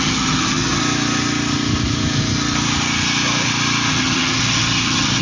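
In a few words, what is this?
boat engine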